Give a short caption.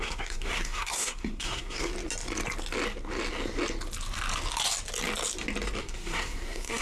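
Two people biting and chewing Flamin' Hot Doritos tortilla chips close to the microphone: dense, continuous crunching.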